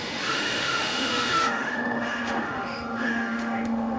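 A bird calls three times, one long call followed by two shorter ones. A cordless drill's motor starts humming steadily about halfway in as it begins driving a self-tapping screw through a steel bracket into lightweight fibre-reinforced concrete.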